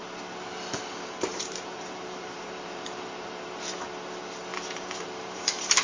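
Steady electrical hum of running computer equipment, made of several constant tones, with a few faint clicks and rustles scattered through and a small cluster of them near the end.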